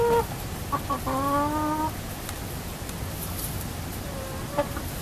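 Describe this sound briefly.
A flock of California Grey, black and Black Rock chickens calling.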